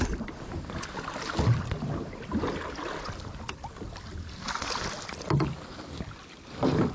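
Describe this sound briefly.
Water slapping and knocking irregularly against a small boat's hull, with wind buffeting the microphone.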